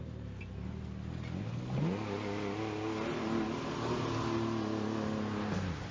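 A 4x4 truck's engine revving hard as it accelerates through shallow water, with the rush of water spray. The engine note climbs about one and a half seconds in, holds high, and drops off near the end.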